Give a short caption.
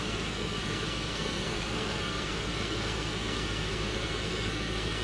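Diesel engine of a loaded Dongfeng logging truck pulling steadily uphill under load, slowly growing louder as the truck comes closer.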